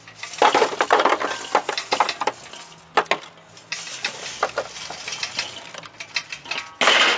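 Lit charcoal briquettes tumbling and clattering out of a metal chimney starter onto the coals in a Weber kettle grill, in two pours, one to each side of the drip pan, with a short louder rush of noise near the end.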